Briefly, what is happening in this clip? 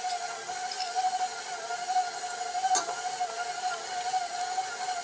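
Stand mixer motor running with a steady whine while its dough hook kneads bread dough, with butter being worked in, in a stainless steel bowl.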